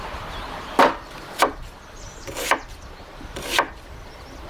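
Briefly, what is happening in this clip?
Hammered-steel cleaver chopping onion and green peppers on a wooden cutting board.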